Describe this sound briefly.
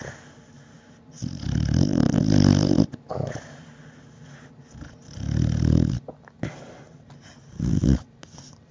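Beagle snoring loudly in deep sleep.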